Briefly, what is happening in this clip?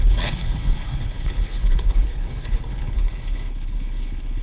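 Off-road enduro motorcycle heard from on board while riding a dirt track: the engine's revs rise and fall again and again with throttle and gear changes.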